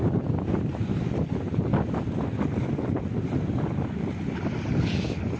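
Heavy wind buffeting the microphone over choppy sea, with water rushing and slapping along a boat's hull; a brief sharper hiss about four and a half seconds in.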